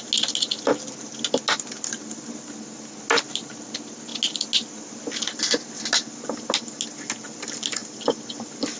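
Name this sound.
dashboard trim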